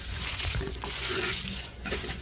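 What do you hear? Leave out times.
A hand mixing and squeezing wet shredded mushroom and chopped greens in a bowl: an irregular wet squishing and rustling.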